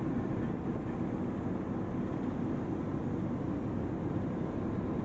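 Boat engine running steadily under way, a low even drone with water rushing past.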